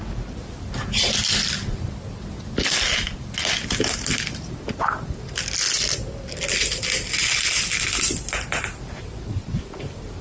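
Hands handling small plastic containers and shaking toppings, plastic pearl beads and glitter, out of them onto a bowl of slime: a string of short crackly, rustling rattles.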